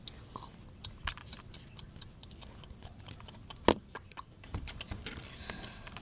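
Plush toys and bedding being handled and moved about: scattered rustles and soft clicks, with one sharp click about four seconds in.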